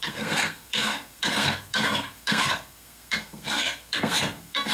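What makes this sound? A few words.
file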